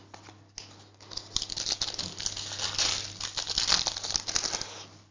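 Foil wrapper of a Panini Prizm soccer card pack being torn open and crinkled by hand, from about a second in until just before the end.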